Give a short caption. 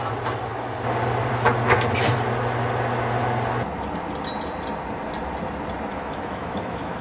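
Cooking on a humming electric cooktop, with a pot bubbling and a few sharp clinks of pans and lids.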